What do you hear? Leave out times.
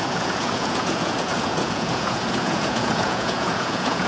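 HO-scale model freight train running along the track: a steady, even rolling noise of the small wagon wheels on the rails.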